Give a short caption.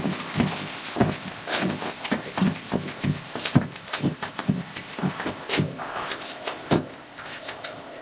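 A steady patter of many small irregular taps, like rain falling, with faint low tones underneath.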